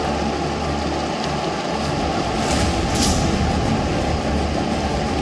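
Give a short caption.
Floodwater of a swollen mountain river rushing past: a loud, steady rush of churning muddy water with a deep rumble underneath.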